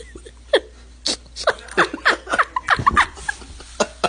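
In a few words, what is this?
cat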